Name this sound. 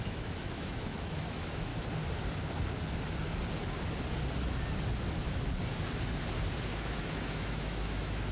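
wind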